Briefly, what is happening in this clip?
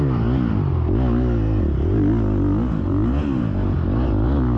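Dirt bike engine revving hard, heard from on board, its pitch climbing and dropping again and again as the throttle is worked through the turns of a woods trail.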